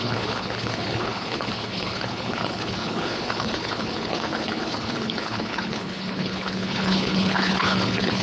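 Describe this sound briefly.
Steady light rain hissing on the leaves and branches, with scattered sharp drip ticks. A faint steady low hum runs underneath.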